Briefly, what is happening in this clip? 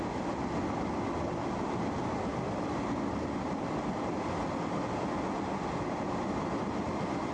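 A Chikuhi Line electric train running steadily at speed, heard from inside the carriage: a continuous rumble of wheels on the rails that holds level throughout.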